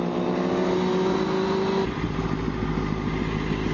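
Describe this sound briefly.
A 2002 Suzuki GSX-R 600's inline-four engine pulling under throttle.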